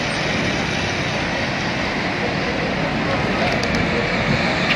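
Urban street traffic: cars and a bus driving past on the road around a roundabout, a steady hum of engines and tyres that grows slightly louder about four seconds in.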